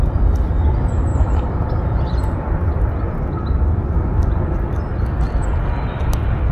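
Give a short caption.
Steady low outdoor rumble, like distant traffic, with a few faint, short, high bird chirps and scattered sharp clicks.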